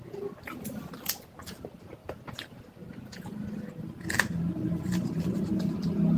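A person eating rice by hand, close to the microphone: small sticky clicks and mouth sounds as the fingers gather rice, one sharp smack about four seconds in as the handful goes into the mouth, then chewing. A low steady drone grows louder through the second half.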